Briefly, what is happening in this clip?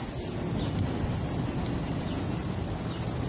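Steady, high-pitched insect chorus that carries on without a break, over a faint low rumble.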